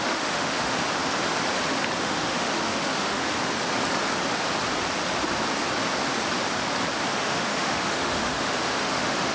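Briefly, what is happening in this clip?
Mountain river rushing over boulders and through white-water rapids.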